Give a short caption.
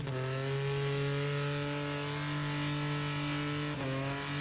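Holden VS Commodore ute doing a burnout, its engine held at high revs while the rear tyres spin and squeal on the pad.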